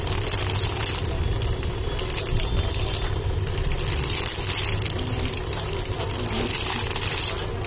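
Clear plastic packaging crinkling as a bagged squishy toy is handled and turned in the hands, with the busiest crackling about halfway through and again near the end, over a steady low background rumble.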